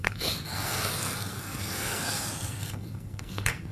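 A handheld craft cutting blade drawn along a plastic guide track, slicing through kraft poster board in one continuous stroke of about two and a half seconds.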